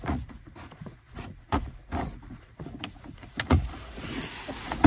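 A plastic pry tool prying at the edge of a plastic dashboard trim panel: a string of irregular sharp plastic clicks and knocks as the tool and fingers work the panel's edge.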